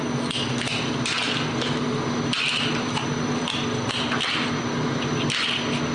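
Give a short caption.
Steady factory machinery hum with a few sharp clacks and short scrapes of metal binder clips being pulled off plastic molds and dropped onto a metal table.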